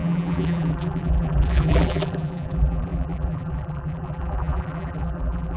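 A motor humming steadily at idle, with a brief louder noise about one and a half seconds in.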